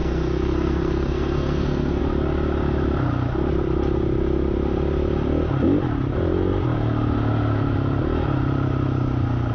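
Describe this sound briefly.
KTM 500 single-cylinder four-stroke dirt bike engine running under way.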